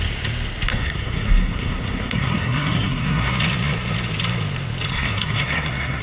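BMW R 1200 GS boxer-twin motorcycle engine idling with a low rumble that slowly fades, with two sharp clicks at about one and two seconds in.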